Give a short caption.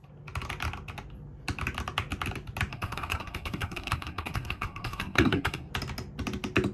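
Typing on a mechanical keyboard fitted with MSA-profile keycaps: a continuous clatter of keystrokes.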